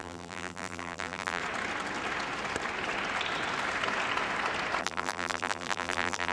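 Audience applauding, building up from about half a second in and getting louder, with single sharp claps standing out over the last couple of seconds.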